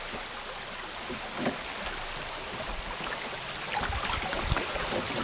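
Shallow river water rippling and flowing along a moving canoe, with a few light knocks and splashes scattered through.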